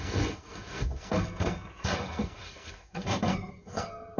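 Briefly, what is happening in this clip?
Knocks, clunks and rubbing of a trailer dinette table being handled, as the tabletop is tilted and its two stainless-steel legs are fitted into floor-mounted pedestal bases. The knocks come irregularly throughout.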